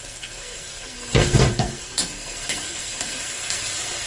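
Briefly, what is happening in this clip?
Vegetables frying in a stainless steel pan with a steady sizzle as chopped sweet pepper is scraped in and stirred.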